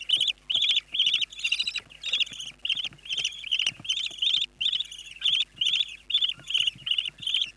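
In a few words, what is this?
budgie chick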